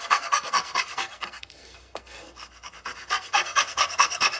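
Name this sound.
coping saw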